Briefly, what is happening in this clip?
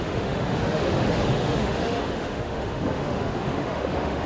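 Ocean surf breaking and washing over the rocks of a reef edge, mixed with wind buffeting the microphone. The rush swells and eases in slow surges.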